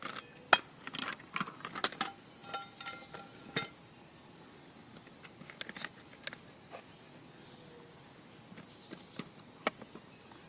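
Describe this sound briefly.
Aluminium mess-kit pots, lids and pans clinking and clattering as they are taken apart and set down, in bursts of light metallic knocks.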